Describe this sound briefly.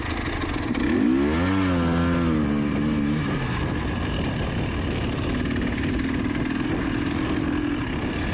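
KTM enduro trail motorcycle's engine, heard from the rider's helmet camera.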